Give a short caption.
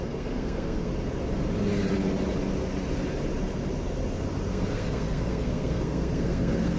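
Road traffic heard from inside a car crawling in a queue: a steady hum of engines and tyres.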